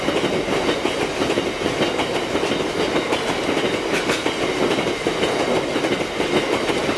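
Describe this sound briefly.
Freight train of open box wagons rolling past close by, wheels clattering steadily over the rails.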